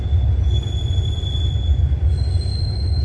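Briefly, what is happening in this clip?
Loaded ore hopper cars rolling past on steel rails.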